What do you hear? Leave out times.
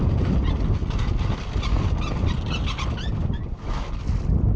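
Wind buffeting the microphone on a sailboat.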